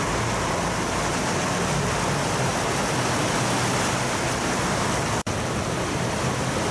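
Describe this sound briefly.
Heavy rain and floodwater making a loud, steady hiss, changing abruptly at several cuts.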